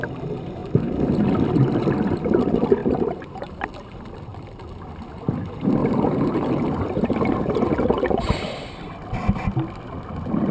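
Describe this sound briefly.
Scuba diver breathing through a regulator, heard underwater.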